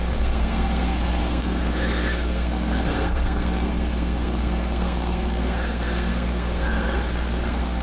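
Steady low electrical hum of room background noise, with a few faint rustles and one soft knock a little after three seconds in.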